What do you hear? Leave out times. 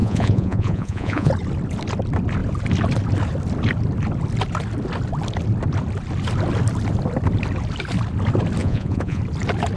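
Choppy water slapping and splashing irregularly against the bow of a sea kayak under way, over a steady low rumble of wind on the microphone.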